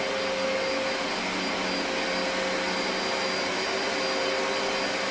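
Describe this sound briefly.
Dyson DC33 Multi Floor upright vacuum cleaner running steadily while being pushed back and forth over carpet. It makes a continuous rushing noise with a steady high whine, and its level and lower pitch waver slightly with each stroke.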